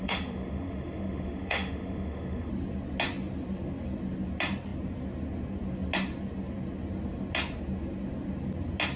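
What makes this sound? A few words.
metronome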